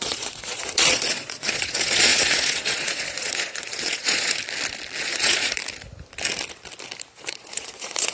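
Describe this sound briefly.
A plastic Ziploc bag crinkling and rustling close to the microphone as BBs are fished out of it to load a BB gun.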